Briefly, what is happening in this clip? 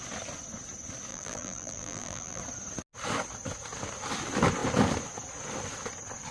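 Insects trilling in one steady high note.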